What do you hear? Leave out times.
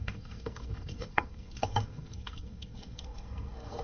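Small clicks and light metallic taps of resistor wire leads and a circuit board being handled on a wooden bench.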